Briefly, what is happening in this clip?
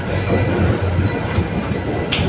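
Konstal 805Na tram running on its rails, heard from inside the passenger car.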